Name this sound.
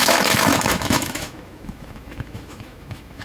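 foil pack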